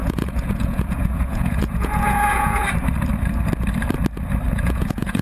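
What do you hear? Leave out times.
Mountain bike rolling fast down a gravel road, heard from a handlebar-mounted camera: constant wind buffeting and tyre rumble with small rattles and knocks from the bike and mount over loose stones.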